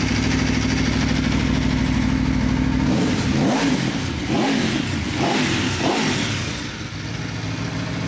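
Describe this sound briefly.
Aprilia RSV4 1000 R's V4 engine idling steadily.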